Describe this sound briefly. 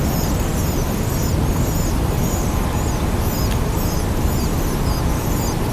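Nestling songbirds begging with high, thin chirps.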